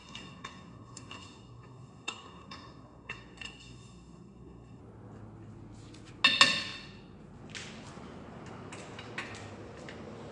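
Hand tools clicking and knocking against the steel steering knuckle and hub parts, with one loud ringing metal clank about two-thirds of the way through.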